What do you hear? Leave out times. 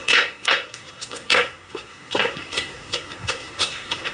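Roasted eggplant, tomatoes and peppers being mashed in a steel bowl with the base of a thick-bottomed glass: a series of irregular wet squishes and clicks.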